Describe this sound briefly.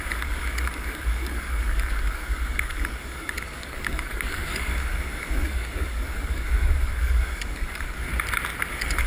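Snowboard sliding and turning over snow: a steady scraping hiss with scattered clicks and scrapes, over a low wind rumble on the microphone.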